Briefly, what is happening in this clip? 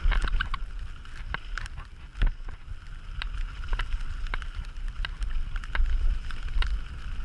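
Mountain bike descending a rough dirt trail, recorded from a camera on the rider: heavy wind buffeting on the microphone over tyre noise on dirt, with frequent sharp clicks and rattles from the bike jolting over bumps and rocks.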